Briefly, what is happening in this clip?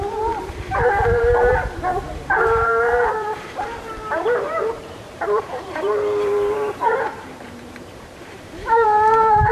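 Hunting hounds baying in long drawn-out calls, several voices overlapping, as they give tongue on a wild boar hunt.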